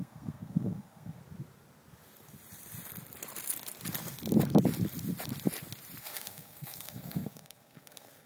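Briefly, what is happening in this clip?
Footsteps through dry grass and brush, with stems rustling and crackling against the walker.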